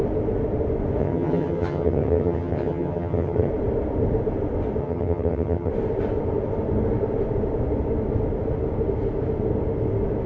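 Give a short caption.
JR Hokkaido 733 series 3000 subseries electric train (motor car MoHa 733-3107) running between stations. It gives a steady rumble with a constant mid-pitched hum.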